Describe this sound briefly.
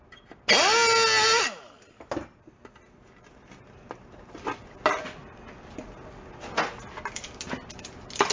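Pneumatic grinder with a small disc grinding a sheet-metal bicycle tank.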